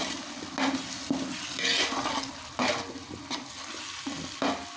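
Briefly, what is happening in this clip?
Onions and tomatoes frying in oil in a cooking pot, stirred with a spoon that knocks and scrapes against the pot.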